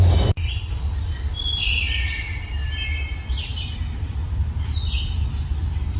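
Woodland ambience: several birds chirping with short calls, some falling in pitch, over a steady high insect drone. A low rumble cuts off abruptly just under half a second in.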